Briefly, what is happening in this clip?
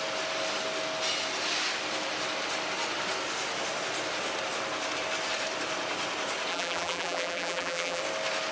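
Pistachio slicing machine running steadily while it slices pistachio kernels: a dense, even cutting and rasping noise over a constant motor whine.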